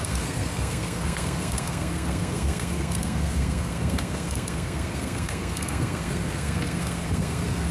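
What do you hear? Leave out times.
Steady low rumble of road traffic, with a few faint ticks scattered through it.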